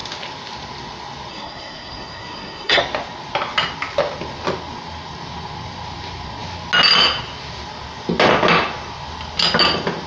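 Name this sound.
dishes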